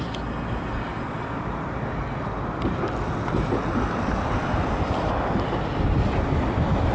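Wind buffeting the microphone over a low, steady rumble of an approaching tram and street traffic, growing a little louder in the second half.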